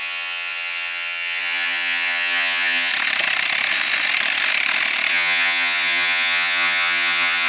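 A Saker mini cordless electric chainsaw running on a 20-volt lithium battery, cutting through a small branch of red oak that has seasoned only three months: a steady whir of motor and chain chewing through the wood. It gets a little louder about one and a half seconds in as the chain bites, and stops near the end once the cut is through.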